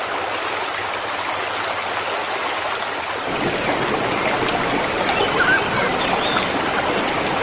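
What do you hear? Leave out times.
Rushing river rapids.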